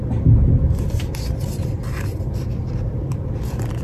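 Pages of a large picture book being handled and turned: soft paper rubbing and rustling over a steady low rumble.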